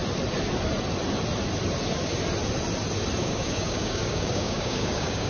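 Steady, even rushing noise of a running PE extrusion film lamination machine, with no separate knocks or clicks.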